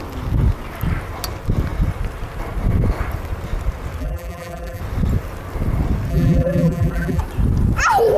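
Wind buffeting the microphone of a camera carried on a moving bicycle, in irregular low gusts, with faint rattles from the ride.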